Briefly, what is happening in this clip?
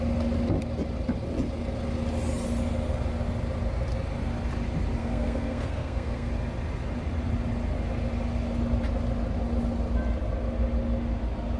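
2014 Hyundai Tucson idling steadily.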